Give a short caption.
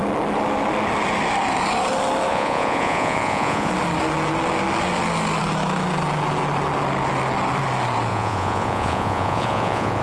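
Several cars' engines running hard on a racing circuit, pitches climbing as cars accelerate through the gears and dropping as they brake or pass. The engine sound is loud and continuous.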